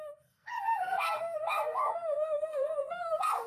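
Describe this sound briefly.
A curly-coated dog howling along with a girl who howls to it.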